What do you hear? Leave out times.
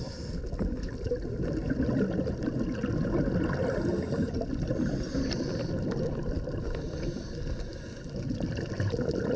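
Muffled underwater noise picked up by a camera in a waterproof housing: a steady low rumble of water moving against the housing, with faint scattered clicks.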